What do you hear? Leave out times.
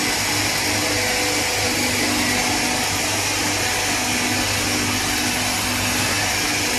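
A gas-heated continuous frying machine running on test: its gas burner and the oil-circulation and vacuum oil-filter pumps give a steady whirring noise with a low hum.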